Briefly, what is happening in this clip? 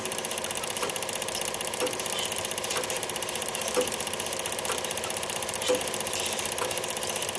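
Film projector running.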